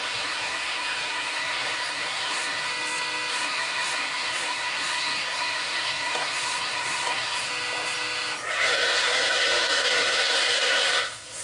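Meade LX200GPS telescope's drive motors slewing the tube, a steady whine of several tones. About eight and a half seconds in it switches to a louder whine for two or three seconds, then stops suddenly. The mount is running its automatic alignment, searching for its home position.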